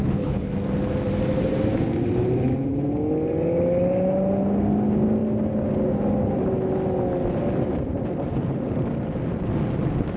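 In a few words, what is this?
car exhaust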